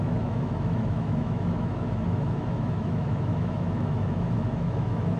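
Steady, loud low rumble of a moving vehicle, like road and engine noise.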